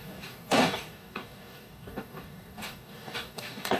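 A screwdriver prying a solid rubber tire bead onto a wheelchair wheel rim. There is one sharp click about three quarters of a second in, then a few light, scattered ticks.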